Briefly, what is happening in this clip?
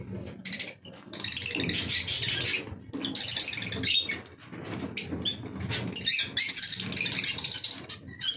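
Pineapple green-cheeked conures chirping.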